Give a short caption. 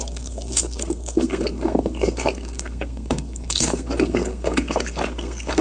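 Close-miked chewing of a mouthful of honey-dipped cheese pizza: irregular crisp crunches and wet mouth sounds.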